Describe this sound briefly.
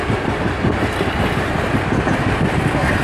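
Khushal Khan Khattak Express passenger train running at speed, heard from an open carriage window: a steady low rumble and rattle of the coach on the track, with wind rushing past.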